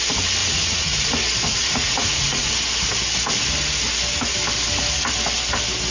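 Minced garlic and onion sizzling steadily in oil in a stainless steel pan while a wooden spoon stirs them, knocking against the pan now and then.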